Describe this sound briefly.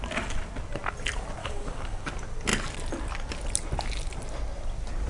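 Close-miked eating sounds: chewing and wet mouth sounds as rice and curry are eaten by hand, with fingers mixing food on a steel plate. Scattered sharp clicks run throughout.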